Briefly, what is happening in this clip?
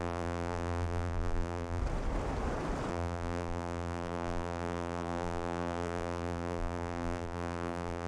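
Loud, steady rush of whitewater rapids on a river running high and fast.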